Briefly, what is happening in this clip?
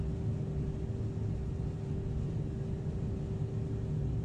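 Portable electric cement mixer running steadily, a constant motor hum over the low rumble of the turning drum while a batch of concrete is mixed.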